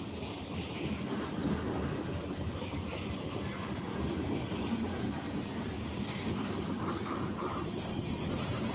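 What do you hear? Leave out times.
CSX mixed manifest freight train passing close by.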